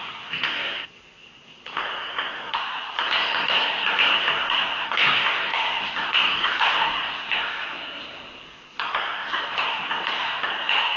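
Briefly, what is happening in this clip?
Table tennis rallies.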